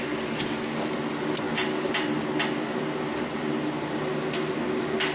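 A steady mechanical hum with several fixed pitches, like a fan running, with a scattering of light clicks and taps.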